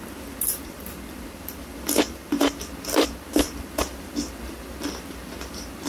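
Close-miked chewing of a mouthful of fried fish with sambal matah. A single crunch comes about half a second in, then a run of sharp crunches between about two and four seconds in, fading to soft chewing.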